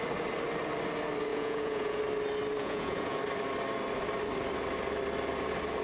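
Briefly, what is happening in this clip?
Jelcz L100 city bus running, heard from inside the passenger cabin.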